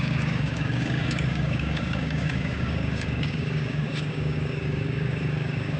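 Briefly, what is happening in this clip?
A steady low engine hum, such as from a motor vehicle running nearby.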